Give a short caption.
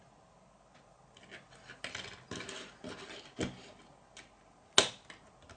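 Plastic K'nex rods and connectors being handled and snapped together: scattered light clicks and rattles.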